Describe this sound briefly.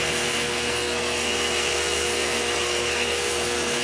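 A few light handling knocks.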